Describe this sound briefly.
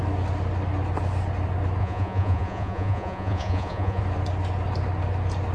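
A steady low hum, with a few faint soft ticks and wet sounds scattered through it as fizzy soda is sipped from a can.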